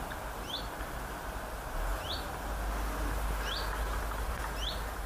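A bird calling faintly: short rising chirps, about five of them, repeated roughly once a second over a low steady background hiss.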